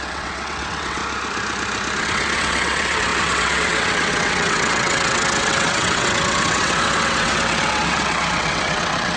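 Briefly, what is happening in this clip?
Massey Ferguson 375 tractor's four-cylinder diesel engine running under load as its front levelling blade pushes soil.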